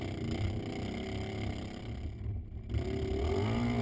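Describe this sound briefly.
Can-Am ATV engine revving hard and unevenly, its pitch rising and falling with the throttle as it works under load through deep mud.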